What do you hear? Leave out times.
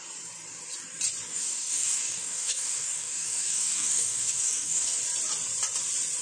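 Carrot, onion and chili sizzling in a stainless steel wok while being stir-fried, with a metal spatula scraping and clicking against the pan.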